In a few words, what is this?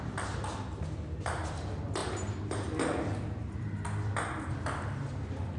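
table tennis ball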